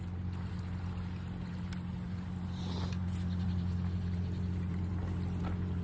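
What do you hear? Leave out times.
Petter diesel engine on a tube well pump running steadily with a constant low hum, while liquid is poured into it from a plastic jerry can through a funnel.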